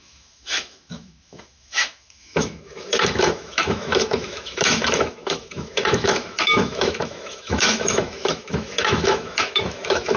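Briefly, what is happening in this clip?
Nelson Brothers hit-and-miss engine running: its valve gear and make-and-break igniter clatter in a quick, even run of clicks.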